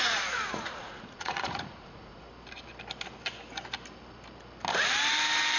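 Black+Decker cordless drill/driver running a screw into a plastic battery case on a low torque setting. Its motor winds down about a second in, a few light clicks follow, and the drill starts up again about five seconds in and runs steadily.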